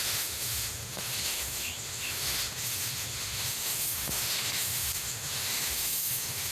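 Wind blowing across a rice paddy, rustling the rice plants in a hiss that swells and fades in gusts, with low rumbling buffeting on the microphone and a few faint clicks.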